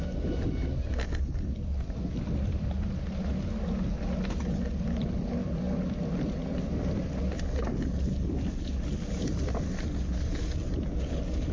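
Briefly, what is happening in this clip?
Wind rumbling on a GoPro action camera's microphone as a mountain bike rolls at about 20 km/h over wet asphalt, with tyre hiss from the wet road and occasional small clicks and rattles from the bike.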